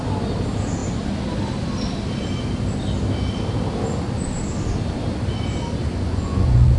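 Outdoor park ambience: small birds chirping now and then over a steady low rumble. About six and a half seconds in, a louder deep hum comes in and carries on.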